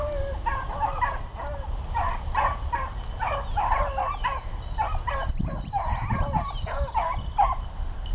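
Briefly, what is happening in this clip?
A pack of rabbit-hunting hounds baying on a scent trail.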